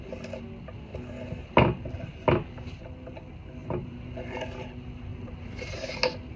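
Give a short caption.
Steel palette knife scraping across a wooden panel in short, irregular strokes, spreading and smoothing a wet chalk-and-glue gesso ground (levkas).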